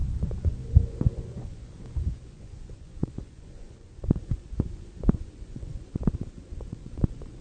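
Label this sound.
footsteps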